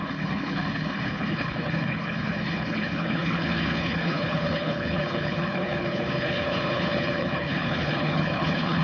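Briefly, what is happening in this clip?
New Holland T9.450 four-wheel-drive tractor's diesel engine running steadily as it pulls an anhydrous ammonia applicator toolbar through the field, growing louder as the tractor comes closer.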